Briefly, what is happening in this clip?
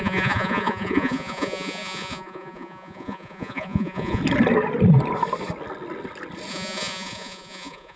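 Scuba diver's exhaled bubbles gurgling and rushing out of the regulator underwater, in bursts with quieter pauses between breaths.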